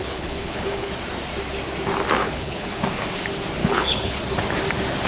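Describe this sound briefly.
A steady, high-pitched chorus of insects, with scattered soft knocks and a few brief high chirps.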